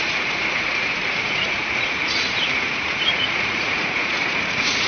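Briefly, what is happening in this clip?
A steady high-pitched drone runs throughout, with scattered light clicks and short scraping rustles from parts and tools being handled.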